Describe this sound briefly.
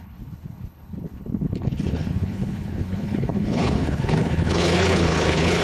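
BMW E46 330ci's 3.0-litre M54 inline-six, on aftermarket headers and catless mid pipes with no tune, accelerating hard past and pulling away.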